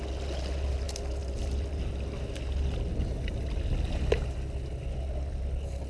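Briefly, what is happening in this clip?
Fishing boat's engine running steadily with a low rumble. Over it come several knocks and thuds as a large wreckfish is hauled over the gunwale and onto the deck.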